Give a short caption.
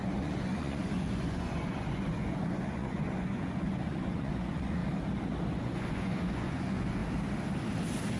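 Street traffic: a steady hum of car engines from idling and passing vehicles.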